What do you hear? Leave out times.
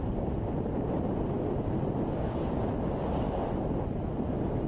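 Steady rush of wind on the microphone of a camera mounted on a moving motorcycle, at road speed, with road noise mixed in.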